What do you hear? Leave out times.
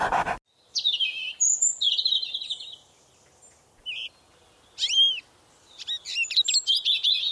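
A puppy panting fast and steadily.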